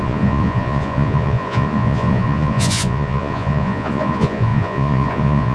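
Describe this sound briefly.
Vertical milling machine running with a steady whine.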